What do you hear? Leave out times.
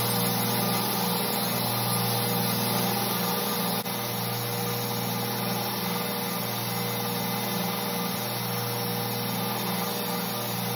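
Steady electric hum of a running belt grinder's motor, wavering slowly, with no grinding against the belt.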